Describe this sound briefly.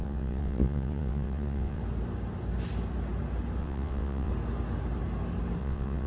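City bus running, heard from inside the cabin: a steady engine and road rumble.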